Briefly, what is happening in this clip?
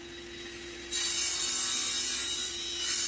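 Table saw running with a steady hum, its blade crosscutting a solid ash leg blank on a crosscut sled.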